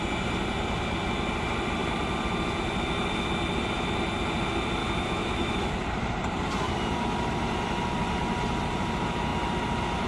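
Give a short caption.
Diesel truck engine running steadily at idle.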